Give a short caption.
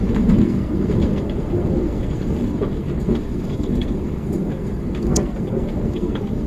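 Steady low rumble inside the passenger car of an electric suburban train running along the line, with wheels on the rails and a few faint clicks.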